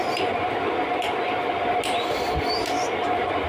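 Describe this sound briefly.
Rose-ringed (Indian ringneck) parakeet nibbling at a rope-strung wooden bed frame, its beak making scattered small clicks and scrapes, with a few short high chirps. A steady hum runs underneath.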